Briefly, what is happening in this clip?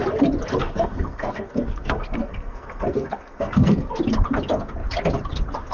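Water splashing and slapping against the hull of a small aluminium boat under way on choppy water, in quick irregular bursts.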